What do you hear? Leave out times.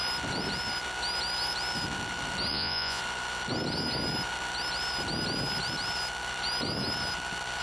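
Mazda rotary engine of a Dyke Delta homebuilt aircraft idling on the ground, heard through the aircraft's intercom, with a steady high whine over it.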